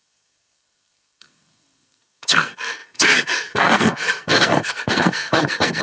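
A person's voice giving a rapid run of loud, heaving sighs and gasps, starting about two and a half seconds in.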